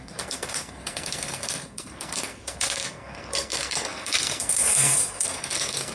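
Marbles running down a Turing Tumble board, clicking and clacking irregularly as they drop through the plastic bits and flip them. This is the test run of an AND-gate build with both inputs set. There is a louder stretch of clattering about four seconds in.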